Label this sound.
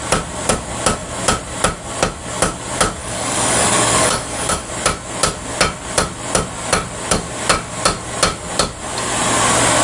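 hammer on anvil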